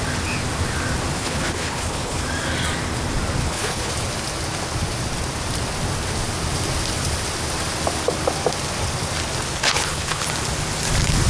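Outdoor ambience dominated by wind rumbling on the microphone, with a few faint, short high chirps; the low rumble swells louder near the end.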